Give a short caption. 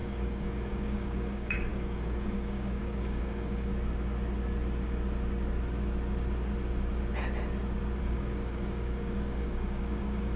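Steady electrical hum of room tone.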